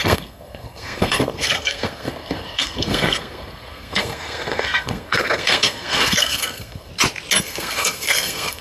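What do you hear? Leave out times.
A long-handled metal digging tool strikes and scrapes through gravel and stones.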